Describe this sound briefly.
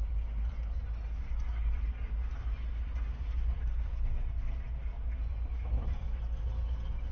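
Volkswagen Kombi van driving slowly through town streets: a steady low rumble of engine and road noise.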